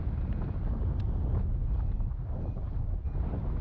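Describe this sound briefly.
Wind rushing over the camera microphone in flight under a paraglider.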